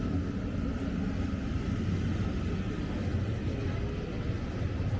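A steady, loud low rumble of outdoor background noise, with no distinct events standing out.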